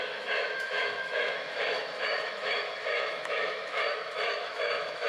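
Sound-equipped model 2-8-2 steam locomotive chuffing steadily as it runs, about two and a half chuffs a second.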